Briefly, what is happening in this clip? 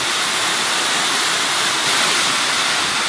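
Waterfall, a steady rush of falling water.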